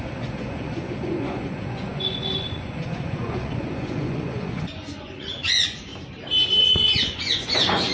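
Pigeons cooing in a loft, a low, steady murmur. About five seconds in it drops away, and sharp, high chirping bird calls come in several times.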